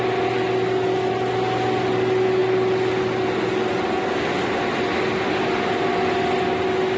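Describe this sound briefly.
Corn puffed snack extrusion line running: a steady, loud machinery noise from its electric motors, with several held hum tones over it.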